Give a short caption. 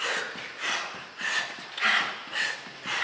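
Rhythmic, forceful breathing of people miming swim training.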